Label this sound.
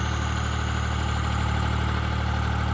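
tractor engine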